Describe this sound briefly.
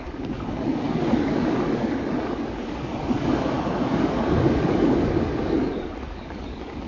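Sea surf.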